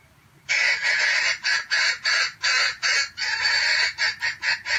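Junglefowl cackling: a run of loud, harsh calls starting under a second in, coming faster toward the end.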